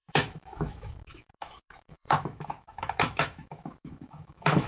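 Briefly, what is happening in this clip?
Plastic clicks, knocks and rattles of a table fan's motor housing and plastic stand being handled and fitted together, many sharp knocks scattered through.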